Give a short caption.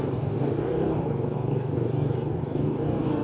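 Motorcycle engine running steadily at riding speed, heard from the rider's seat with wind and road noise, its pitch easing up and down a little a couple of times.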